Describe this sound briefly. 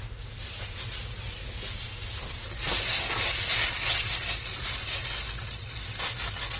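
Thin plastic disposable gloves crinkling and rustling as raw chicken breasts are handled and cut, with a few sharp knocks on the plastic cutting board.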